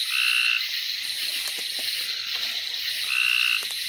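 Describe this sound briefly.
Frogs calling at night.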